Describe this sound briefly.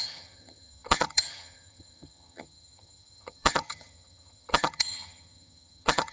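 LCS SK-19 PCP air rifle fired one shot at a time.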